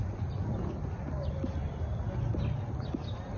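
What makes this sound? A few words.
footsteps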